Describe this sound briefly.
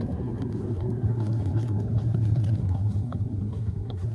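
Steady low rumble of a car heard from inside the cabin.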